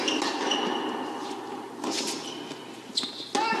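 Two sharp tennis-ball impacts, one about half a second in and one near the end, with short high squeaks of tennis shoes on the indoor hard court between them.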